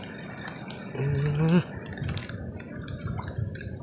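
A short, low hum from a man's voice, rising slightly, about a second in, over the steady wash of a flowing river and scattered faint clicks.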